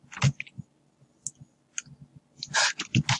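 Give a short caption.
Irregular clicks of a computer mouse and keyboard being worked at a desk.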